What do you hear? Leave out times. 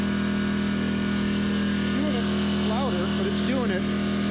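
Firman W2000i inverter generator's engine running under the load of a 1500-watt space heater.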